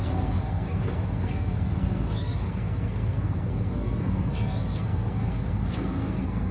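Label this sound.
bird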